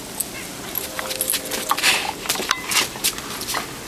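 A dog moving about in snow with a rubber ball: a run of short clicks and scuffs, loudest a little under three seconds in.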